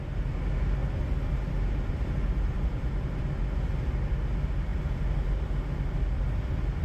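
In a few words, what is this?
pickup truck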